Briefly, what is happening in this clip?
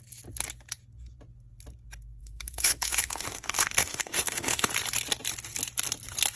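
Foil wrapper of a Pokémon booster pack crinkling and tearing as it is opened by hand.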